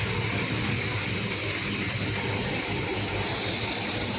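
An old, cheap switch-mode mobile phone charger board, live on the mains, giving off a steady high-pitched hissing buzz. It is the sign of weak, low-capacitance capacitors in the charger's auxiliary and output circuit.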